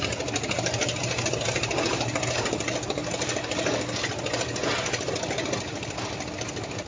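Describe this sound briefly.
Commercial planetary dough mixer running, its motor humming steadily as the beater churns stiff biscuit dough in the steel bowl.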